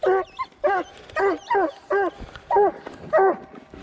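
Coonhound barking at a tree in a steady run of short chop barks, about two a second: the hound has a raccoon treed.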